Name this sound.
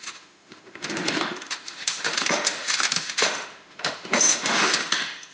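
ammunition loading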